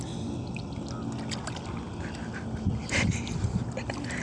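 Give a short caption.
Soft sloshing and dabbling of shallow muddy water as a small child scoops and rubs mud in an irrigation channel. A steady low hum sits underneath, with a few faint clicks and short high chirps.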